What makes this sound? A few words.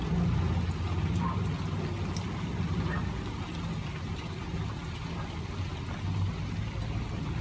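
rain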